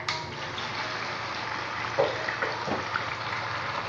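A urinal flush valve on an American Standard Washbrook urinal is pushed with a sharp click about a quarter second in. Water then rushes steadily through the valve into the bowl, with a couple of brief knocks partway through.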